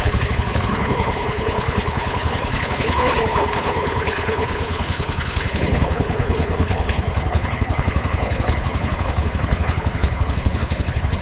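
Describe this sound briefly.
Small motorboat engine running steadily, with a fast, even chug.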